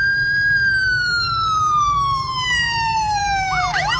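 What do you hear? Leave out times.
Police-style siren sound played through a phone speaker.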